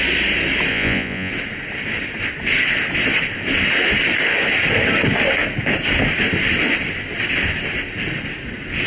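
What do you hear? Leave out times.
Fire hose nozzle spraying water into a burning room, the stream splashing on walls and contents as the fire is knocked down; the hiss swells and drops in irregular stretches as the nozzle is worked.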